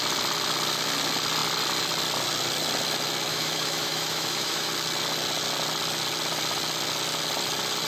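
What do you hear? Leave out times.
Hand-guided embroidery sewing machine running steadily at speed, its needle stitching continuously as the hooped fabric is moved under it.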